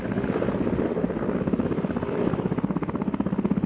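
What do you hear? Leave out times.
A military helicopter's rotors and engine running loudly and steadily.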